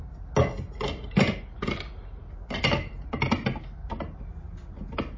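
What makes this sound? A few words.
metal parts, pouring liquid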